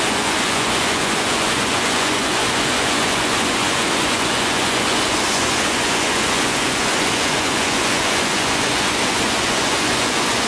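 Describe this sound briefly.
The Great Falls of Tinkers Creek waterfall, a steady, unchanging rush of falling water.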